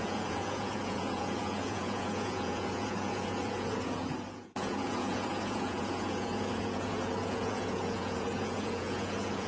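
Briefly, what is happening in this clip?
A helicopter's engines running steadily close by and inside the cabin: a loud, even drone with a low hum.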